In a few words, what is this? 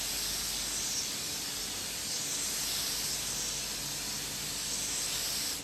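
train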